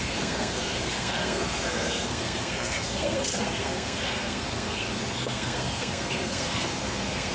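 Outdoor garden ambience: small birds chirping over a steady background hiss, with faint distant voices and a single sharp click about three and a half seconds in.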